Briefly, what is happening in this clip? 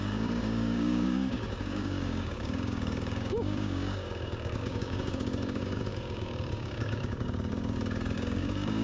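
Dirt bike engine under way on a trail.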